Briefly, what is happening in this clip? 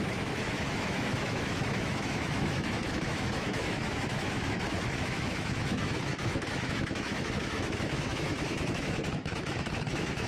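Celebratory gunfire: many guns fired into the air at once in a continuous, overlapping barrage of shots.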